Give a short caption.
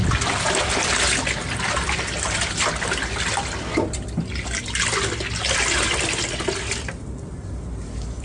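Tap water running into a plastic basin while a cleaning rag is rubbed and squeezed in it by hand; this is the loudest and longest sound, filling about half the clip.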